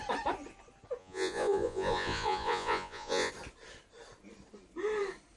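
Laughter in short, broken bursts, dying away about a second before the end.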